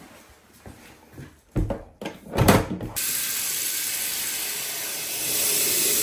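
A couple of clunks, then a bathroom fixture runs with a steady rushing hiss for about four seconds. Near the end the hiss loses its highest part and turns uneven.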